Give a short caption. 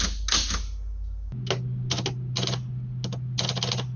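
Portable typewriter being typed on, its typebars striking the platen through a sheet of tissue paper in quick runs of keystrokes with short pauses between them.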